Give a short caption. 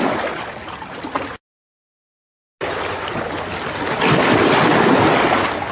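Ocean surf breaking on a beach.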